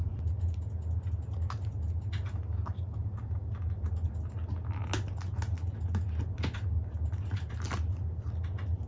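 Scattered light clicks and taps of small plastic toy pieces being handled, over a steady low hum.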